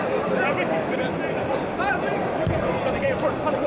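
Thin stadium ambience at a football match: a steady crowd hum with faint, distant shouts from players and spectators. About two-thirds of the way through comes one sharp thud of a football being kicked.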